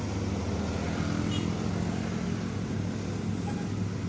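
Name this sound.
truck engine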